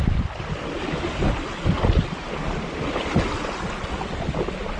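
Wind buffeting the microphone in irregular low gusts, over a steady background hiss.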